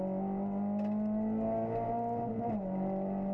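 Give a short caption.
Volkswagen Golf 2 GTI 16V's four-cylinder engine running hard at high revs, heard from inside the cabin. Several times the engine note drops and climbs back, as the car brakes and changes gear for the bends.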